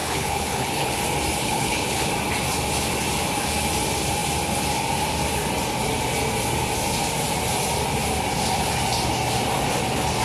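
Water spraying steadily from a handheld shower head as soap is rinsed off a person's legs and body.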